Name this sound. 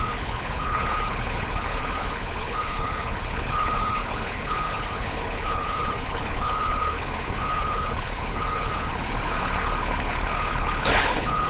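backup alarm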